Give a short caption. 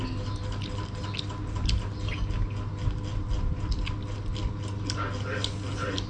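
Metal spoons clinking and scraping against plates and a stainless steel bowl while children eat, many small clicks scattered throughout, over a steady low hum.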